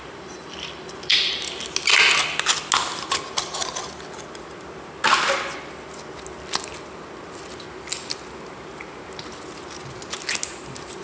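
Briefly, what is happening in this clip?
Slime being squished and pressed by hand in a plastic bowl: irregular wet clicks and crackling pops, coming in clusters with quieter gaps between.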